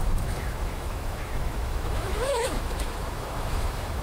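The Czech Army sleeping bag's long diagonal zipper being pulled open, faintly, with fabric rustling. About halfway through there is one short call that rises and falls in pitch.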